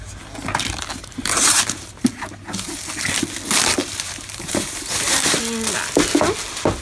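Plastic shrink wrap being torn and crinkled off a cardboard board-game box, in irregular rustling bursts, with a few short sharp taps of hands and box against the table in the second half.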